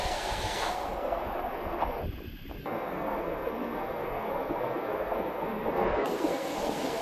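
Shallow stream of water running and gurgling over limestone rocks in a steady rush.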